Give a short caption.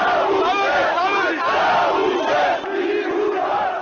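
A large crowd of people shouting together, many voices rising and falling in repeated loud cries.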